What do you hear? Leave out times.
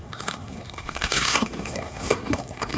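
Nacho tortilla chips being bitten and chewed.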